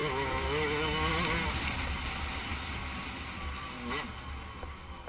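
KTM 125 two-stroke motocross engine heard from the bike itself, revving up and easing off with the throttle, with wind rushing over the microphone. The pitch climbs in the first second or two, drops back around the middle, and rises again about four seconds in.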